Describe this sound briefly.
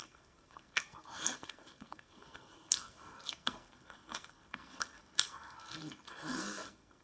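Close-up chewing and biting of a large sauce-glazed braised meatball: short mouth clicks and smacks at irregular intervals.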